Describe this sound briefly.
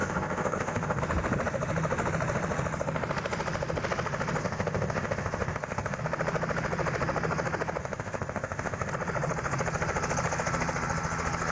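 Robinson R66 helicopter's main rotor beating steadily, with its Rolls-Royce RR300 turbine running, as it hovers low and settles onto its skids.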